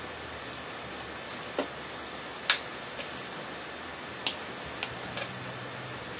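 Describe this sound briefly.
Plastic Lego bricks clicking as pieces are handled and pressed together.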